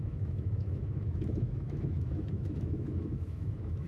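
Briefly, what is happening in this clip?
Road noise inside a car driving along an unpaved dirt track: a steady low rumble of engine and tyres, with a few faint clicks.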